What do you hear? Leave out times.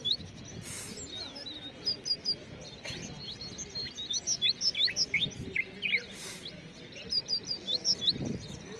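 Many caged songbirds chirping and twittering at once, with short, quick, high notes overlapping throughout. A low murmur of voices runs underneath.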